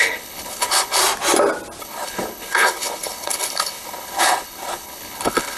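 Scattered light clicks, knocks and rubbing as bolts and parts are handled and fitted into a planer's top casting; the sharpest click comes about two and a half seconds in.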